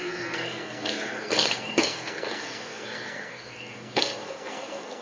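Hand mixing rice and curry on a stainless-steel plate, the fingers scraping and knocking against the metal in a few sharp clicks, mostly in the first two seconds and once more about four seconds in.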